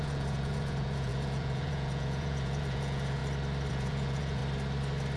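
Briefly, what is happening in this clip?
Three-cylinder Yanmar diesel of a C25R rubber-tracked dumper running under way, its engine note stepping to a new pitch several times.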